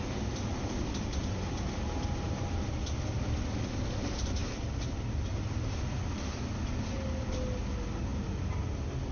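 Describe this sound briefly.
Scania OmniCity single-deck bus heard from inside the passenger saloon while it drives: a steady low engine drone under road and cabin noise, with scattered small clicks and rattles.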